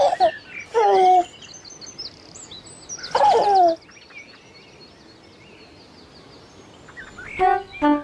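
A baby giggling and cooing in three short bursts, with faint birdsong chirping between them. Near the end come three short pitched sounds.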